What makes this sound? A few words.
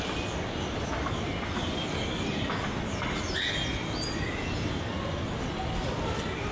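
bird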